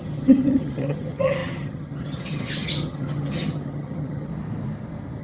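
A baby ringneck parakeet making a few short, soft squeaks and chirps, with several brief hissy bursts in between, over a steady low hum.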